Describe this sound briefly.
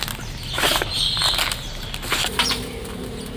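Dry sand-cement powder trickling and pouring through fingers onto a metal plate, with gritty crumbling and soft pats as handfuls are scooped and dropped.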